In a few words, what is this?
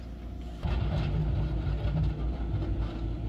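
construction machinery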